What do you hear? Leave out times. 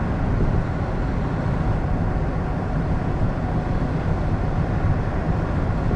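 Steady engine and tyre noise from inside a moving car, low and even.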